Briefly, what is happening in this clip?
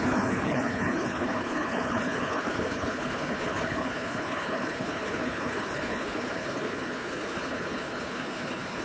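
Compact combined rice mill running.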